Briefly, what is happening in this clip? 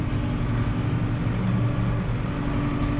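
Farm tractor's diesel engine running steadily, heard from inside the closed cab as a low, even hum.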